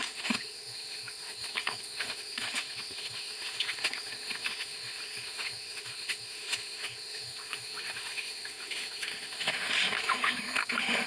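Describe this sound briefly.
Steady high chirring of insects.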